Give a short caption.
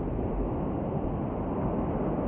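Wind buffeting the microphone over the steady wash of ocean surf.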